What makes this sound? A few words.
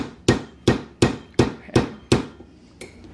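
hammer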